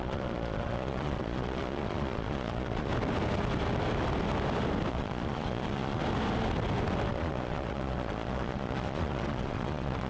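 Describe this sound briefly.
Formula Easter single-seater race car at racing speed, heard loud from the cockpit: the engine note climbs slowly in several stretches over a dense rush of wind and road noise.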